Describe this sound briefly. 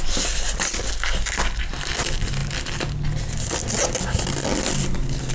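Plastic shrink wrap being torn and peeled off a cardboard box set, with irregular crinkling and crackling.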